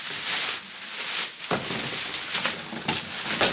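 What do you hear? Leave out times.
Packaging rustling and crinkling.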